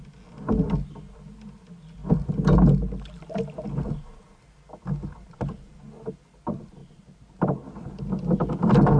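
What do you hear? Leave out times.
Water splashing and knocking against a kayak's hull as a hooked catfish is grabbed and handled at the boat's side.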